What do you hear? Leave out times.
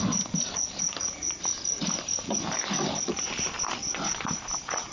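Crickets chirping in a steady, rapid pulsing rhythm, with scattered rustles and knocks from handling nearby.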